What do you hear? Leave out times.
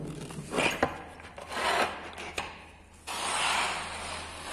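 Nail-studded wooden boards scraping, knocking and clinking on a concrete floor: several long scrapes and many sharp clicks of metal and wood.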